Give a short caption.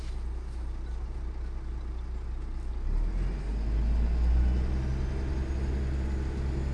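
MAZ-103 city bus heard from inside the cabin while under way: the engine drones deep and steady.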